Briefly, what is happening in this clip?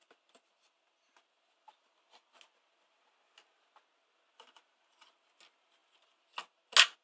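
Clear plastic waterproof housing of an SJ6000 action camera being handled on a wooden tabletop: scattered light clicks and taps.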